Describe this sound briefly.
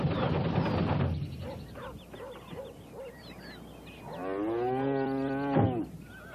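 Old pickup truck engine running.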